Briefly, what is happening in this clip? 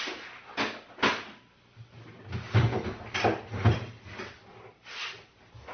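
Rummaging for a tool kit.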